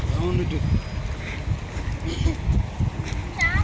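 Brief, faint snatches of voices over a low, uneven rumble, with a clearer voice rising just before the end.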